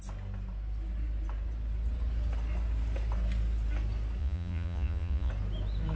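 Vehicle driving: a steady low rumble with scattered knocks and rattles, and a sharper knock just after the start.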